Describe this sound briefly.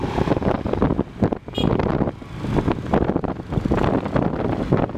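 Wind buffeting the microphone on a moving motorbike, over the steady running of the bike's engine.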